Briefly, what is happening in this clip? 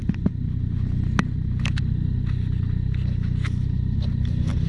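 Yamaha XSR900's three-cylinder engine idling steadily, with scattered clicks and scrapes of handling close to the microphone.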